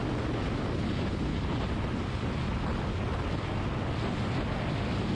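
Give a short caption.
Wind rushing over the microphone of a Harley-Davidson cruiser at road speed, with the V-twin engine's low, even hum underneath.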